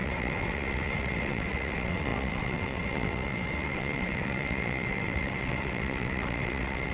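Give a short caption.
Electric train running at speed, heard from inside the carriage.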